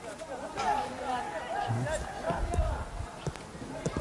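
Footballers' voices calling faintly across an open pitch, with a single sharp knock about three and a half seconds in.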